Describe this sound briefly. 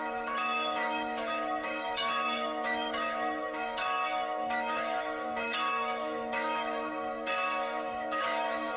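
Full peal of three swinging church bells, heard close up in the belfry. Their clappers strike in a dense, overlapping stream over steady low humming tones that ring on without a break.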